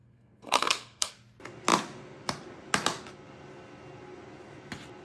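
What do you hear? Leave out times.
A mixing bowl of pizza dough, turned upside down, knocks several times against a wooden butcher-block counter to free the dough, after lighter handling knocks and plastic-wrap crinkles.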